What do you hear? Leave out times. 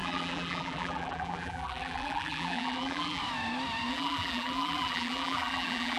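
BMW drift car's engine revving up and down through long slides.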